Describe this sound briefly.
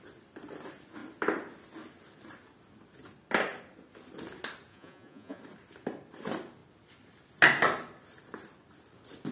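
Cardboard box and stacked paperback books being handled.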